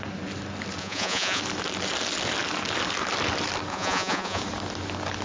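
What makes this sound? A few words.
piping bag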